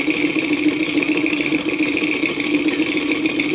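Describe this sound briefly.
Small twin-piston Stirling engine with a propeller running at speed: a steady, fast mechanical whir with a rapid rattle of pulses.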